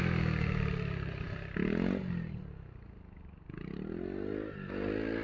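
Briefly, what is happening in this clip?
Aprilia SR GT 125 scooter's single-cylinder four-stroke engine, running through an aftermarket carbon slip-on exhaust with the dB killer fitted, accelerating and passing by again and again.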